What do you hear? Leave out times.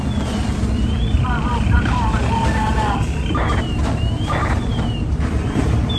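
Steady low rumble of fire apparatus diesel engines running at the scene, with a high tone sliding up and down several times through the first two-thirds.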